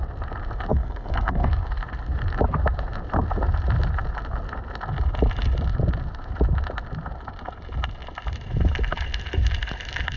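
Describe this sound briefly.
Water sound picked up by an underwater camera.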